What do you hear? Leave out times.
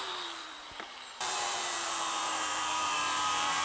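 Metabo angle grinder cutting a small sheet-metal plate clamped in a vise. Its whine drops in pitch as the disc bites and rises to a steady higher pitch when it runs free.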